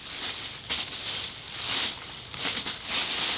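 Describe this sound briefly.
Hands rummaging among plastic action figures and their accessories: rustling with the rattling and clicking of small hard plastic pieces.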